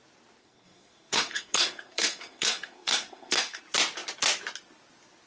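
Handmade wooden semi-automatic rubber band pistol firing eight rounds in quick succession: eight sharp clacks, a little under half a second apart, as each trigger pull advances the rod drive and releases a band.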